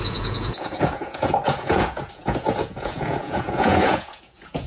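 Rustling and knocking of a ring-light tripod's cardboard box being handled, with a sharp knock about one and a half seconds in and another burst of handling near the end. Before that comes a brief steady low hum.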